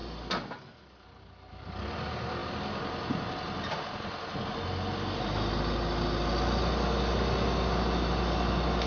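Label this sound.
backhoe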